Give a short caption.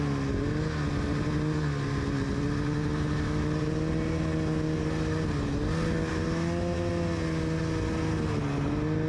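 Snowmobile's two-stroke engine running at a steady high speed while riding.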